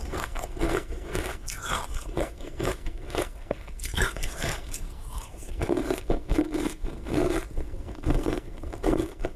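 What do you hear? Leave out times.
Frozen food chunks being bitten and chewed close to a clip-on microphone.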